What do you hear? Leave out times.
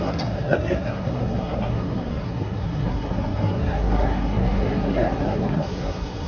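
Fire engines running at a street fire scene, with people talking in the background.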